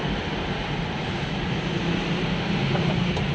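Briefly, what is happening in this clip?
Steady low drone and hiss of background machinery.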